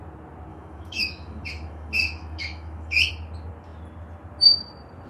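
African grey parrot calling: five short calls in quick succession from about half a second in, then a single short, high whistle, the loudest sound, a second and a half later.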